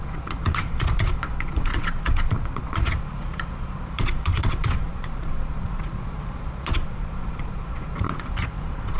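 Typing on a computer keyboard: irregular keystrokes in short bursts with pauses, over a faint steady low hum.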